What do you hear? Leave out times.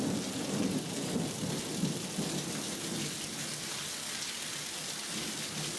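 Heavy downpour hissing steadily on a screened patio enclosure, with water pouring off the screen roof.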